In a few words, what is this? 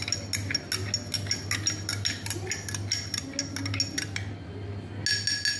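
spoon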